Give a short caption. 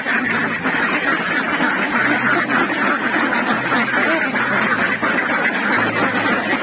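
A crowded flock of domestic laying ducks quacking continuously, many calls overlapping into a steady din.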